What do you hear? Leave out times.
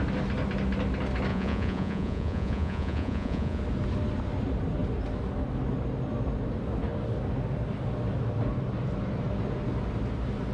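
Log flume ride heard from inside a boat.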